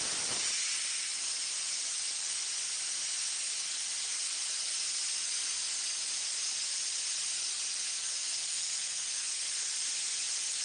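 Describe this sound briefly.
Pressure cooker venting steam in a loud, steady hiss that starts abruptly, its weight valve held up by a wooden ladle handle to let the pressure out.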